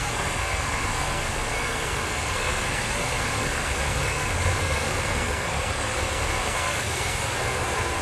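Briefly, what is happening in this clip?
Handheld hair dryer blowing steadily, a constant rushing noise with a faint whine, broken only by a few small knocks.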